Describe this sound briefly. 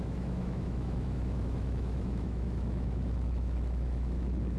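Warship's engines running with a steady low drone.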